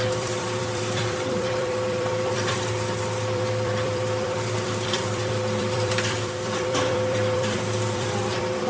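Metal lathe running: a steady motor and spindle hum with a constant whine on top, and a few faint clicks.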